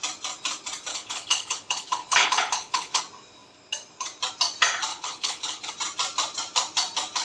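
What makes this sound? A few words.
spoon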